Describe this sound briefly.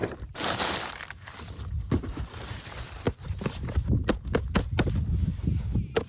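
Crumpled newspaper packing rustling and crinkling as hands rummage through a cardboard shipping box, with many sharp taps and knocks of cardboard boxes being handled.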